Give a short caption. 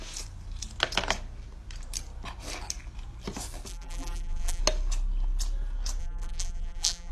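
Scissors cutting through crisp fried chicken cutlet: a scattered run of sharp snips and crunches.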